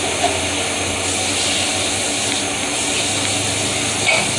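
Steady background hiss with a low hum, broken by one short click about four seconds in.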